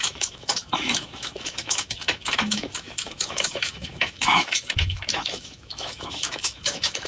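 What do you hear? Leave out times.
Close-miked eating sounds of two people chewing steamed dumplings and steamed cornmeal buns, with irregular mouth clicks and smacks throughout.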